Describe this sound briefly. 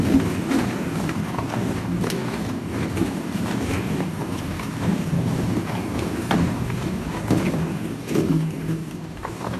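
Many hollow plastic ball-pit balls clattering and rustling against each other as children move and dig through them.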